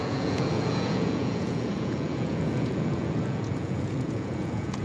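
A steady low rumbling noise, with a couple of light clicks as a metal spoon stirring thick pasta knocks against a steel pot, one about half a second in and one near the end.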